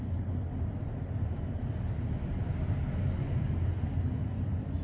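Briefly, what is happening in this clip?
Steady low rumble of background noise, a continuous hum with faint ticks above it.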